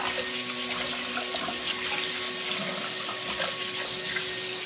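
Kitchen faucet running steadily into the sink as hands are washed under the stream.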